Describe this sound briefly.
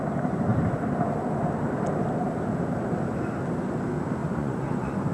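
Articulated light rail car running along the track, a steady low rumble without changes.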